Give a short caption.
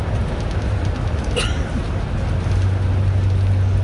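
A car driving along, with steady road noise and a strong low hum.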